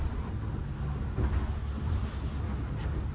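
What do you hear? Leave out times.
Boat engine running steadily underway, a constant low hum.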